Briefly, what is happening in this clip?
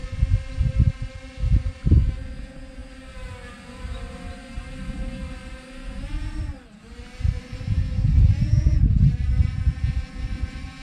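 RG 106 drone's propellers and motors whining steadily in a hover.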